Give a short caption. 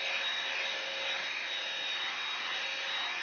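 White stick vacuum cleaner with a clear dust cup running steadily as its floor nozzle is pushed over foam floor mats, sucking up cat fur. A constant motor whine over a steady airy rush.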